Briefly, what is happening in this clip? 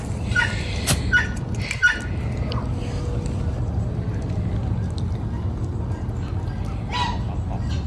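A bird calling.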